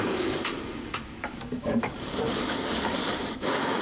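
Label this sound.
room noise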